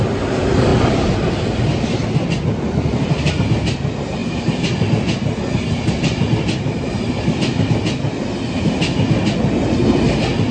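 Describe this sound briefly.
Enterprise passenger train (Class 201 diesel locomotive 207 with driving trailer 9004) passing along the platform.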